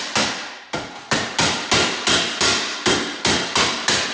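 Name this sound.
hammer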